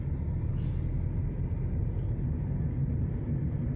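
Steady low rumble of a car driving, its engine and tyre noise heard from inside the cabin, with a short hiss about a second in.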